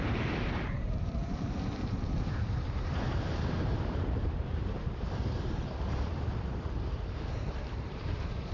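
Wind buffeting the microphone: a steady low rumble, with brief hissier surges at the start and near the end.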